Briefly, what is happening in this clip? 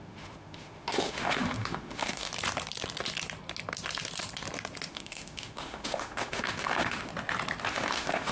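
Plastic and foil-laminate ration pouches crinkling as they are handled and turned over.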